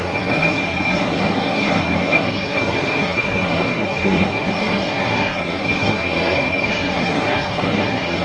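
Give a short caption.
Steady, loud noise of an induction furnace pouring molten SG iron into a ladle, with a constant high whine and a low hum running through it.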